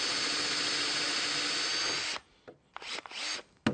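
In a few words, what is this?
cordless drill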